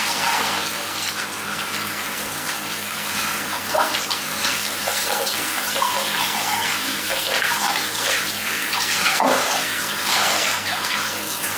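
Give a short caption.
Handheld shower head spraying water over a wet poodle in a plastic basin, the water splashing into the basin.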